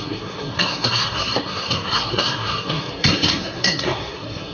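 Spoons and plates clinking during a meal: scattered sharp clinks of cutlery on dishes, several short ringing ones, the loudest a little over three seconds in.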